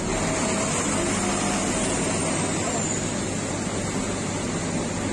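Asphalt paver's diesel engine running steadily at a constant loud level, with a broad rushing machinery noise over a low hum.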